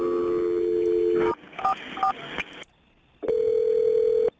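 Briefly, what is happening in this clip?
Telephone line audio of a call being placed.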